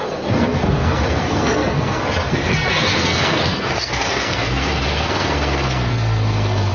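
Tractor engine pulling away hard under load, mixed with a loud scraping, rattling rush as a rope drags a large rug out from under furniture and across the floors. There are several sharp knocks near the end.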